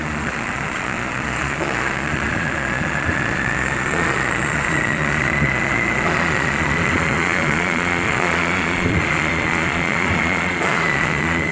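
Hydraulic pile-driving rig running under load as its rams press a concrete pile into the ground. A steady low machine drone sits under a high whine that climbs slowly in pitch.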